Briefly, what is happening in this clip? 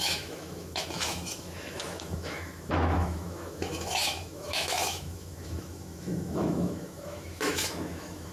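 Metal spoon clinking and tapping against bread slices on a flat pan as butter is dropped on with it, a series of irregular clicks and knocks.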